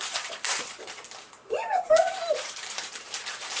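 Crinkling and rustling of a Pocky snack wrapper being handled and pulled open, with a short vocal sound about two seconds in.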